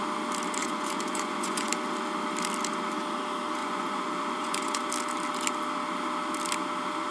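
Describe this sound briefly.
Computer keyboard keystrokes in short, scattered bursts as commands are typed, over the steady hum of the running PC with a faint constant whine.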